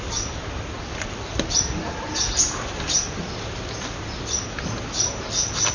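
A small bird chirping in short, high notes, about ten of them scattered through, coming closer together near the end.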